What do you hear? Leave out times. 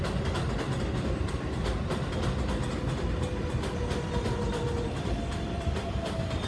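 A New York City Subway R142-family train approaching and pulling into an elevated station.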